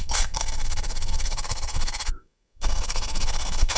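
Toothbrush bristles scrubbing and stabbing at a laptop logic board's ribbon-cable connector wetted with alcohol: a fast, scratchy rubbing that breaks off for a moment a little past halfway, then resumes. The scrubbing is meant to clear corrosion from the connector's contacts.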